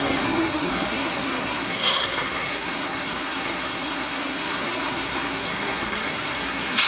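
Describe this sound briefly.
Mack front-loader garbage truck's diesel engine revving up and down several times as it works the cart-dumping arm and pulls away.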